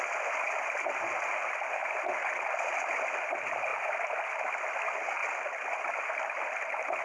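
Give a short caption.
Water rushing steadily along the hull of a Laser dinghy under sail, muffled.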